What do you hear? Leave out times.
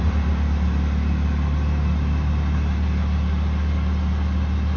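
CNG autorickshaw's single-cylinder engine running under way, heard from the passenger seat in the open cabin as a steady low drone.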